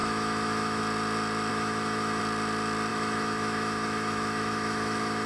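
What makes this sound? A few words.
air compressor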